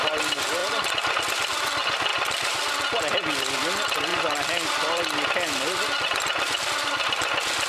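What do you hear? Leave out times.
Buzacott 2 HP stationary engine running steadily at about 450 RPM, driving an Ajax sludge pump through cast-iron gearing, with a fast, even clatter. Water splashes out of the pump outlet.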